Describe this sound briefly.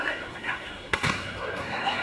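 Volleyball rallies: a number of sharp slaps of the ball being hit, spread through the stretch, amid shouting and calls from players and spectators.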